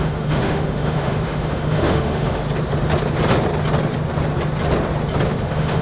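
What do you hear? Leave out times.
Small ride-on backyard railroad train running along its track: a steady low drone with frequent irregular clicks and knocks from the running gear and cars.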